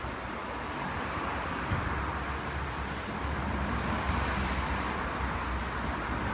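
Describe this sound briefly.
Street traffic noise: a steady rumble and hiss of passing vehicles, swelling and easing as they go by.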